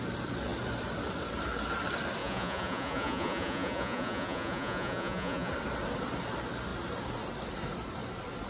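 Several O-gauge toy trains running together on tinplate three-rail track: a steady rumble of wheels on the rails and electric motors.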